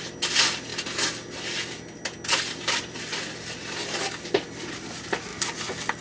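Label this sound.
stuffing crumbs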